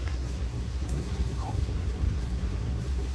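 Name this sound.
engine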